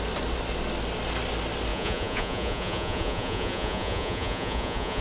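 Kitchen range hood exhaust fan running with a steady whooshing hum.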